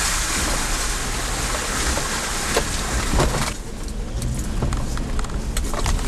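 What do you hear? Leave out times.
A 4x4's engine running at low revs as it crawls over a rocky dirt track, heard from inside the cabin, with frequent knocks and rattles from the body and suspension over the bumps.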